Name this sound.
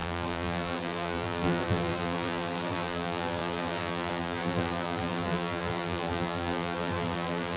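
rain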